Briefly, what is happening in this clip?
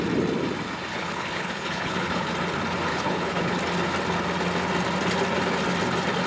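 Kubota DC-105X rice combine harvester at work: its diesel engine runs steadily under load along with the cutting and threshing machinery.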